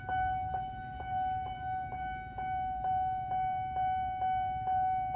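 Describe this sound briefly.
Railway level-crossing warning bell sounding from the crossing signal's loudspeaker.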